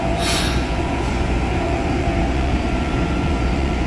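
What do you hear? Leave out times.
Brasília Metro train running loud.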